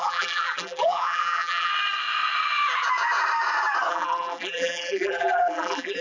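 A boy screaming in rage. There are short cries at first, then one long shrill scream of about three seconds that slowly falls in pitch, then a run of short wavering shrieks near the end.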